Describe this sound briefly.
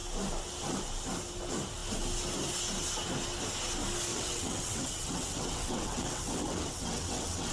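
Steam locomotive hissing steam steadily, growing gradually louder.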